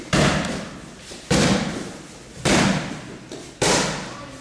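Strikes landing on a handheld focus pad: five sharp slaps, about one a second, each with a short echo off the hall.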